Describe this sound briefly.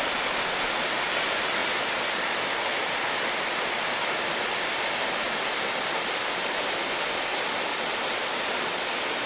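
Swift, silty river rushing steadily over stones and breaking white around a logjam, a constant roar of moving water.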